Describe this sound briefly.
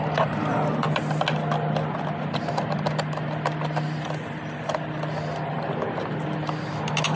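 Scattered clicks and light taps as a Torx screwdriver works screws out of a plastic air inlet duct.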